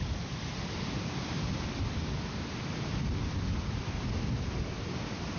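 Ocean surf breaking and washing up a sandy beach, a continuous rush of water with a heavy low rumble underneath.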